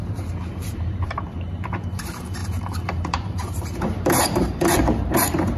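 Hand ratchet with an extension and 8 mm socket clicking as it drives a tail-light mounting bolt home, in quick repeated strokes that start about three and a half seconds in.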